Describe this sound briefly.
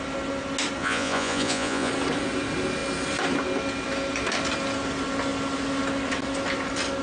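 HP LaserJet 1320 laser printer running a print job: its motor hums steadily with several sharp clicks from the paper-feed mechanism as a sheet is picked up, fed through and ejected into the output tray.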